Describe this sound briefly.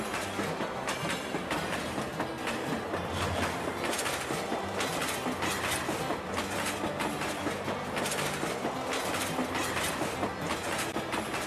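Train running along the track: a steady rumble with rapid clicking of the wheels over the rails.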